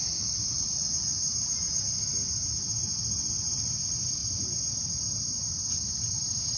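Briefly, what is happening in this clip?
Insect chorus: a steady, high-pitched shrill that never breaks.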